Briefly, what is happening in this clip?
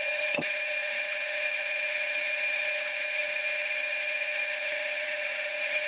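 Metal lathe running steadily with a high whine while it turns a small metal shaft.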